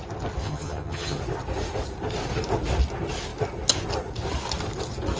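Hands mixing and kneading a semolina-and-flour dough with water in a bowl: soft, irregular squishing and patting, with two sharper knocks a little past the middle.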